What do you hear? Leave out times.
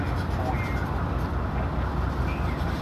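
Freight train cars rolling past close by: a steady rumble of steel wheels on rail with continuous rattle and clatter from the passing tank cars and hoppers.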